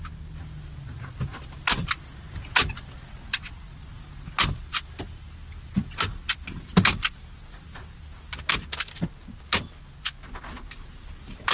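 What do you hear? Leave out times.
Hand staple gun driving staples into a wooden door frame to fasten chicken wire: a long series of sharp snapping clicks at irregular intervals, some in quick pairs.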